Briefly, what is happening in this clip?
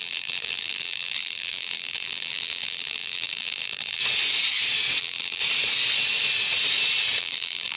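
A steady hiss, mostly high-pitched, with no clear mechanical rhythm.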